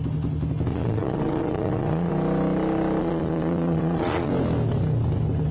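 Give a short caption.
Yamaha Sniper 150's single-cylinder four-stroke engine running loud through an EXOS R5 V2 aftermarket muffler.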